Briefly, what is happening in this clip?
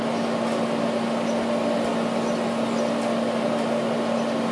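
Steady background hum of a running appliance: a constant low tone over an even hiss.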